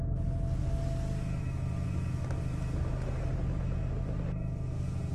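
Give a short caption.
Loud droning film soundtrack: a heavy, steady low rumble with hiss above it and a few held higher tones.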